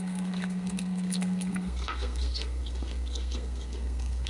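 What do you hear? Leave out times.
Close-miked eating sounds: a spoon scraping and knocking on a plate of thick seafood gravy, with wet chewing and mouth clicks.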